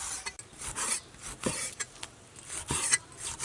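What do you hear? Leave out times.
Cleaver cutting pork on a wooden chopping board: uneven runs of sharp knocks and taps.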